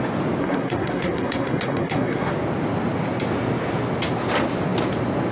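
Sharp plastic clicks of a micropipette and lab plasticware being handled: a quick run of five clicks about a third of a second apart, then a few scattered ones, over steady room noise.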